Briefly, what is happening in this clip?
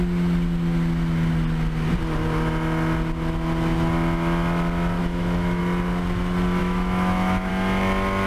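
Race car engine heard from inside the cabin, pulling at steady revs on track.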